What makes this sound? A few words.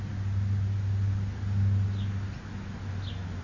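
house sparrow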